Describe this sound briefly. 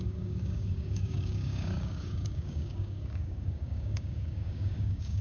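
Steady low rumble of engine and road noise heard inside the cabin of a moving car.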